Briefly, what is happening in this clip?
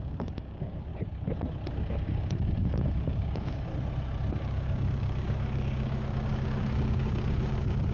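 Kubota M7060 tractor's four-cylinder diesel engine idling steadily.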